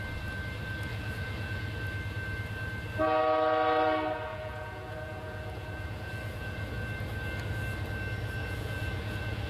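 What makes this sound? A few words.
train horn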